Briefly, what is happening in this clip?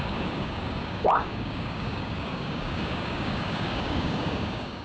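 Small surf washing onto a sand beach, heard as a steady hiss.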